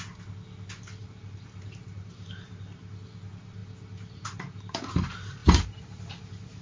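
Metal spoon scraping and tapping thick ice-cream mixture into a plastic popsicle mold, with a few faint clicks. About four and a half seconds in there is a short clatter and two thuds as the cup and mold are set down on the counter.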